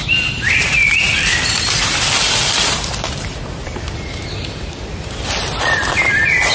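A bird calls twice, about five seconds apart, each time a short chirping phrase that slides up and then steps between notes, over a steady crackle of small clicks and rustling.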